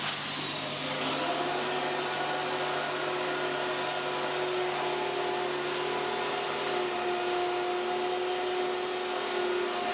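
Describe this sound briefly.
CNC router machinery running with a steady electric whine over a hiss.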